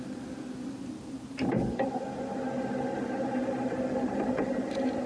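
Hand-cranked forge blower whirring steadily as it is turned, forcing air into a freshly lit kindling fire; a single knock about two seconds in.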